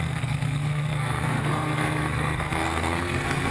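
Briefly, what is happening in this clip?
Flat-bottom V-drive race boat's inboard engine running hard at speed, heard from the stern over rushing water and wind.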